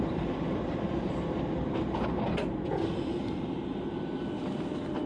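Rubber-tyred VAL automated metro train running through a tunnel, heard from inside the car as a steady rumble. A brief loud clatter comes about halfway through.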